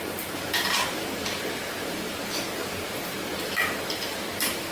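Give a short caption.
Small irregular clicks and taps of a screwdriver working screws in the plastic housing of a key cutting machine, over a low steady background hiss.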